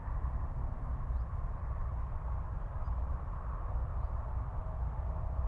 dystopic drone of rushing cars, from the nearby Autobahn A4, heard in a so called forest laboratory, which rather intensifies the uncomfortable feelings of the recordist...
"The Cologne Forest Laboratory is a joint project of Toyota, RheinEnergie and the City of Cologne. Here new woods and forest images are to be researched, which bring us knowledge about how the forest of the future looks like and how this is to be managed. The research facility is experimenting in four thematic areas: the convertible forest, the energy forest, the climate forest and the wilderness forest."
(Sony PCM D50, Primo Em172)
Regierungsbezirk Köln, Nordrhein-Westfalen, Deutschland, 29 July, ~20:00